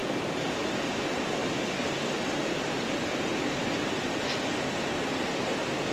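JR West 115-series electric train approaching from a distance: a steady, even rumble with no distinct clanks, horn or brake squeal.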